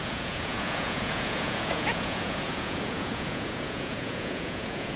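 Steady rush of ocean surf breaking on the beach, mixed with wind on the microphone.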